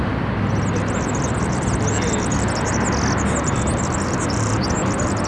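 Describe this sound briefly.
Steady low background rumble.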